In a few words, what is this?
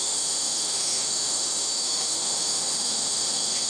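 insects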